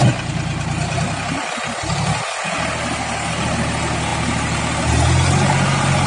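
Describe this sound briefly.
John Deere 5104 tractor's three-cylinder diesel engine running steadily while working a rotary tiller through wet paddy mud.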